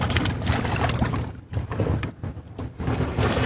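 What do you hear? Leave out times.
Seawater trickling and washing among shore rocks at low tide.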